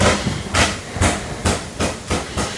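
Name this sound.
thumps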